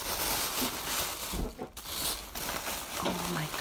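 Tissue paper rustling and crinkling in quick, irregular bursts as hands dig through a gift's wrapping and paper filler.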